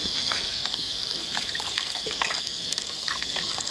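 Broom head wrapped in a stocking sloshing in a bucket of hot bicarb-and-vinegar solution, with water trickling and dripping off it, over a steady high-pitched insect chorus.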